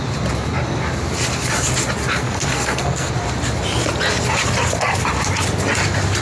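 Two pit bulls play-wrestling: quick panting and short, irregular scuffles and mouthing noises from the dogs, over a steady low hum.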